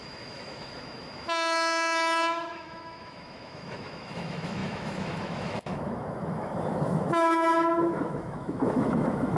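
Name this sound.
electric train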